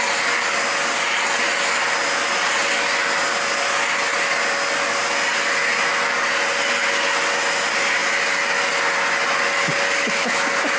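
Vacuum cleaner running steadily with a constant whine as it is used on a greyhound's coat.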